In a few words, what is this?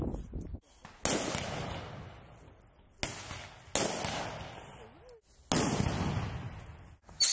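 firecracker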